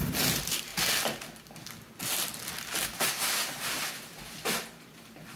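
Bubble-wrap and plastic packaging rustling and crinkling as it is handled, in uneven bouts with a few sharp crackles, the loudest just after the start.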